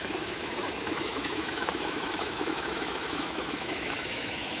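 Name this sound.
stream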